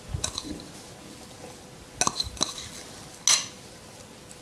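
Mostly quiet handling sounds: a few faint light taps and clicks of small ceramic bowls, with one sharper click about three and a half seconds in.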